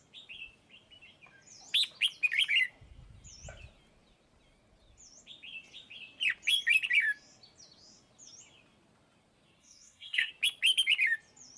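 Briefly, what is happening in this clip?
Red-whiskered bulbul singing.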